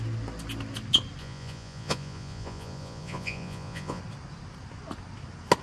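Tennis ball struck by rackets and bouncing on a hard court during a rally: several sharp pops, the loudest about a second in and again near six seconds.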